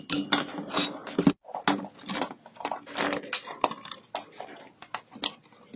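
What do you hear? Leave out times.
Workbench handling noises from an inverter welding machine being worked on: a run of clicks, taps and light clatter of its metal case, screws, tools and circuit board, with a faint low hum that comes and goes.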